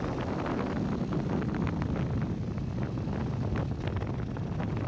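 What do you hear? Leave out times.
Motorcycle engine running steadily while riding, with wind rushing and buffeting over the microphone.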